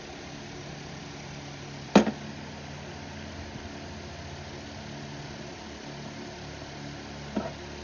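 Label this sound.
power tool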